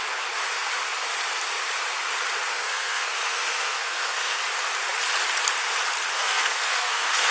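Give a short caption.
Rushing flash-flood water.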